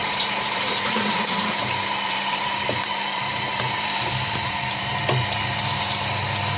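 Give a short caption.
Bottle gourd pieces frying in oily masala in a pan.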